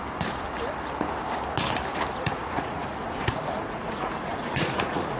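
Volleyball being struck during play: a string of sharp slaps at uneven intervals, about seven in all, over a low background murmur.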